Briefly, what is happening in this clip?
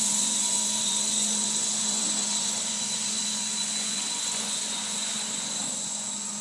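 Electric HobbyKing 600-size RC helicopter hovering: a steady high-pitched motor whine over the hum of the rotor blades.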